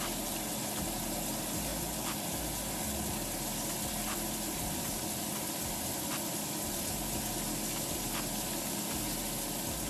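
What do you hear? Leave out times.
Breaded chicken strips deep-frying in a skillet of hot oil: a steady sizzle over a low, steady hum.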